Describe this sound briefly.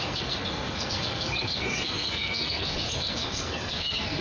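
Several songbirds calling and singing at once: a busy chatter of high chirps and trills.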